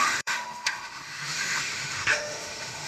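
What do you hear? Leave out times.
Long flat metal ladle stirring and scraping rice through boiling stock in a large metal degh, in irregular strokes. Crows call in the background.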